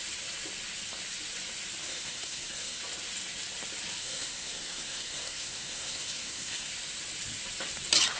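Chicken liver and gizzard adobo sauce simmering in a pan with a steady sizzling hiss as it heats toward the boil. Two sharp clicks come near the end.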